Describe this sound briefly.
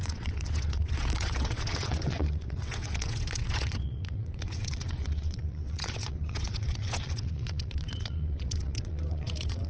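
Plastic-wrapped notebooks and planners crinkling and rustling as a hand sorts through them, over a steady low hum.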